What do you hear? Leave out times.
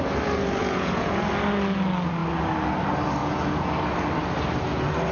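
Several small dirt-track race cars racing as a pack, their engines revving up and easing off in overlapping waves as they lap the track and pass by.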